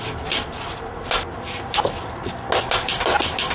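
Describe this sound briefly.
A staged fist fight.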